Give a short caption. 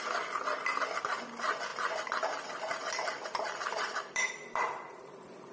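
A spoon stirring thick curry in an aluminium pressure-cooker pot, scraping and clinking against the metal sides with short ringing notes.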